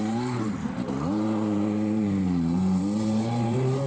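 Renault 5 Turbo rally car's turbocharged four-cylinder engine revving hard through a tight bend. Its pitch climbs, dips about a second in, climbs again, sags slowly, then rises once more near the end as the driver comes on and off the throttle.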